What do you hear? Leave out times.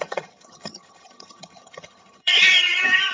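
Cat's paws tapping on a laptop keyboard.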